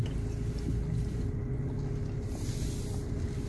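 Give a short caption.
Mercedes-Benz GLA 200's engine running at low speed in reverse, heard from inside the cabin as a steady low hum with a faint steady tone over it.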